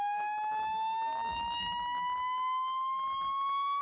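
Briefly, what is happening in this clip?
Car sound system's speaker box playing one continuous siren-like tone at very high volume, rising slowly and steadily in pitch throughout, harsh with overtones. It is a competition loudness (decibel) run.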